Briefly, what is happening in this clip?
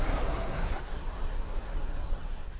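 Sea waves washing onto a beach.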